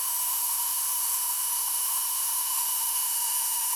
aspirin tablet dissolves in water
the sound of an aspirin tablet dissolving in water
aspirin, water, dissolves, tablet